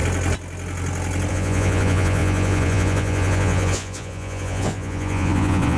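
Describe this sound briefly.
John Deere 317 skid steer's diesel engine running steadily, heard close up at the engine bay.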